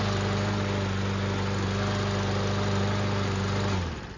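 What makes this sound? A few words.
lawn mower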